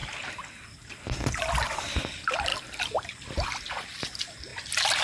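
River water splashing and dripping as a hand net is worked through it, with scattered small drips and splashes and a louder spell of sloshing near the end.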